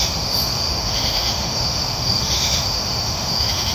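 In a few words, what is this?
cricket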